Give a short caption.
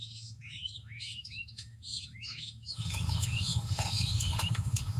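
Small birds chirping in quick, repeated short calls over a faint low rumble.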